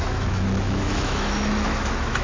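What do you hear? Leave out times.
City bus engine idling with a steady low rumble.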